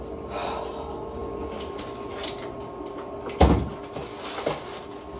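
Things being shifted around on the shelves of an open refrigerator, with one sharp knock about three and a half seconds in and a few lighter knocks after it, over a faint steady hum.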